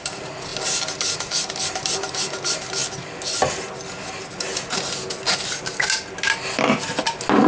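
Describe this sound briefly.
White plastic waste-pipe fittings being handled and fitted together. Irregular clicks, knocks and clatters come in several bursts as the T-piece, connector and trap parts are pushed and tightened into place.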